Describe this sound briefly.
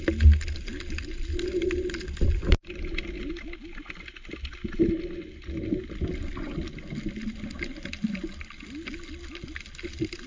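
Muffled underwater water noise: gurgling and a low rush of water.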